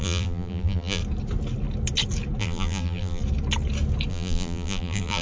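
Close-miked chewing and mouth sounds from a person eating a forkful of a grain bowl: a run of soft, irregular clicks and smacks over a steady low hum.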